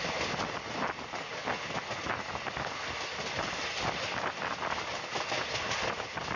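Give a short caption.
Passenger coach running at speed, heard from an open window: a steady rumble of wheels on the track with irregular clicks and clatter throughout.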